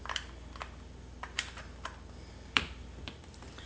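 Scattered light clicks and taps from a USB charging cable and plastic power bank being handled as the plug is pushed into the power bank, about seven small clicks, the sharpest near the end.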